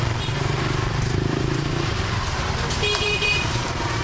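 Motor vehicle running steadily, with a brief horn toot about two and a half seconds in.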